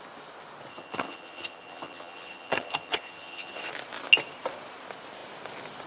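Scattered sharp clicks and light knocks over a faint hiss, several close together near the middle: a bicycle rattling as it sets off and rolls slowly over cobblestones.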